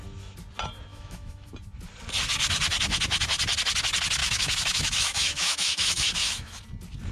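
Abrasive tool scraping rapidly and steadily against a hard surface, typical of farrier finishing work, for about four seconds starting about two seconds in.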